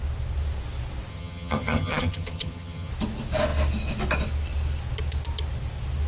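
Thin poplar and alder wood strips clacking against each other and the tabletop as they are handled and set down: a quick run of sharp taps about one and a half seconds in, softer knocks, then another quick run of four taps near six seconds, over a steady low hum.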